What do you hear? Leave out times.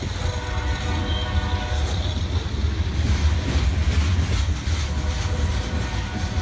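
Diesel locomotive multi-chime air horns sounding in several sequences of blasts, from different trains cut one after another. The first is a third-generation Nathan K5HL five-chime horn. Between and under the blasts, locomotive engines and a passing freight train's wheels rumble.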